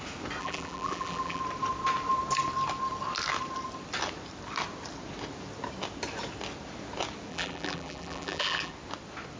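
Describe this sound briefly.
Close-up eating sounds: chewing and crunching of rice with shrimp-paste chili dip, fried fish and fresh vegetables, with many sharp mouth and spoon clicks.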